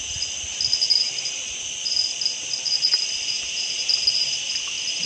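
Steady high-pitched insect chorus buzzing from riverside vegetation, with an uneven pulsing trill on top of it.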